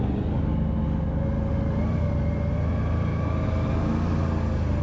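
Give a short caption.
ATV engine running under way on a dirt trail, heard from the rider's seat, its pitch drifting up and down a little with the throttle.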